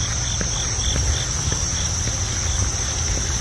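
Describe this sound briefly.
A steady high-pitched trilling chorus of insects, with a faint low rumble underneath and a few light clicks.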